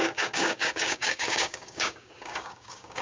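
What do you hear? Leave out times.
Scissors cutting around a design on a sheet of sublimation transfer paper.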